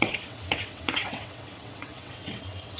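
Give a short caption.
Corn pakora batter deep-frying in hot oil in a wok: a steady sizzle that swells louder a few times as more batter goes in, with a few sharp clicks scattered through it.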